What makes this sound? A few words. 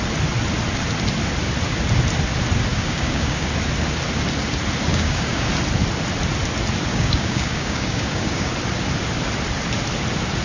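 thunderstorm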